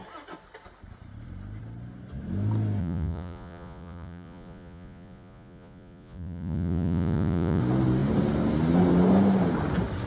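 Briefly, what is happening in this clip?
Pickup truck engine revving.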